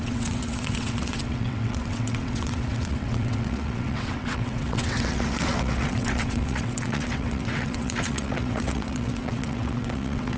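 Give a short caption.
Dry leaves crackling and gravel shifting under a snake's body as it slides down a wall and crawls across them, in scattered clusters of small rustles and clicks.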